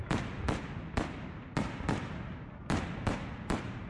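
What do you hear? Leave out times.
Aerial firework shells bursting in quick succession.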